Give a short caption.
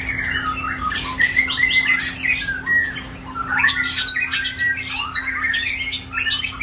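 Several caged white-rumped shamas singing at once: a dense, unbroken stream of varied whistled and chattering phrases that overlap one another.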